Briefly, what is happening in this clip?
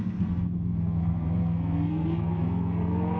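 Lamborghini supercar engines. One engine idles steadily close by, while the green Lamborghini accelerates round the cone course.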